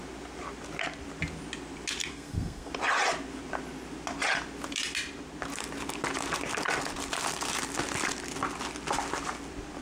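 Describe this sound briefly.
Plastic shrink-wrap crinkling and tearing as a sealed trading-card box is unwrapped and torn open.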